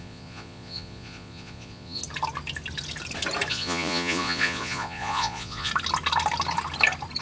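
Engine oil running out of the oil filter housing drain and spattering as it falls. It starts about two seconds in as a dense, irregular patter of small drips and splashes, then eases off near the end.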